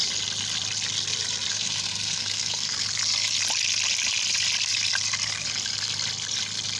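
Pakora batter frying in hot oil: a steady sizzling hiss with scattered small crackles, swelling for a couple of seconds midway as more batter is dropped in by hand.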